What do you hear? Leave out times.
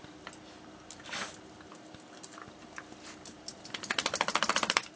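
Small dogs moving about on dog beds and bedding: scattered soft clicks and rustles.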